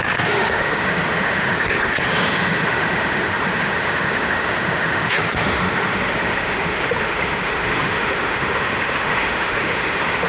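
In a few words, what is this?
stream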